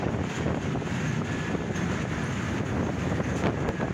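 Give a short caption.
Steady engine and road noise of a moving city bus heard from inside the cabin, with scattered rattles and clicks from the bus body and windows.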